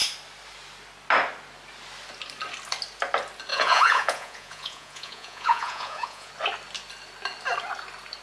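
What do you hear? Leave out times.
Raw chicken pieces being rubbed and turned by hand in a glass bowl: soft, wet handling noise broken by several sharp clinks against the glass.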